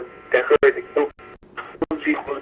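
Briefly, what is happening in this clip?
A person talking over a telephone line, the voice thin and cut off in the highs, in a continuous run of short phrases.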